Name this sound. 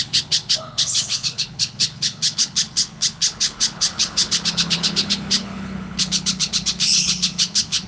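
spiderhunter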